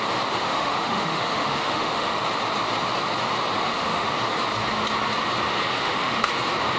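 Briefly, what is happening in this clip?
Heavy rain pouring steadily, a hard downpour from a storm that is taken to be a typhoon.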